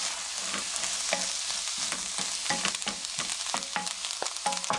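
Diced onions sizzling over low heat in a nonstick wok while a wooden spatula stirs them, with many short knocks and scrapes of the spatula against the pan.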